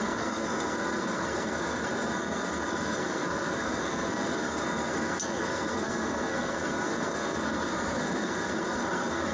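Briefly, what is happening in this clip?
A steady hiss with a faint hum runs throughout. A few light clicks and taps come from the aluminium diesel-heater housing and its small parts being handled.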